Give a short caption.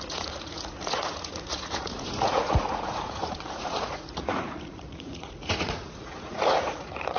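Plastic wrapping on a jelly bean box crinkling as it is pulled open and handled, in irregular rustles and crackles.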